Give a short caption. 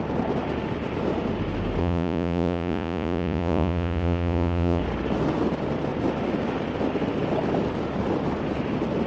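Harley-Davidson V-twin motorcycle cruising at road speed: a steady engine rumble under heavy wind noise on the microphone.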